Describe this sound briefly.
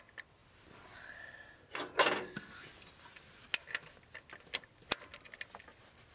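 Metal hand tools clinking and clicking against each other and the engine as a spark plug socket wrench is fitted and worked on a spark plug in the cylinder head.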